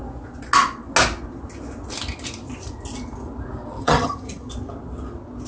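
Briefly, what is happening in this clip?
Eggs being cracked for their yolks.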